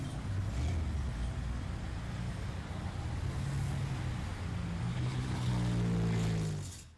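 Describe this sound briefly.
Fire department aerial ladder truck pulling away, its diesel engine running loudly, with two short siren chirps.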